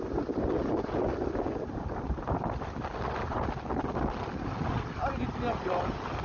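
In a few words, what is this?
skiing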